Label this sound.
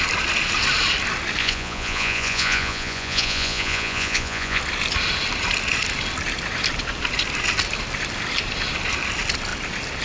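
kayak paddling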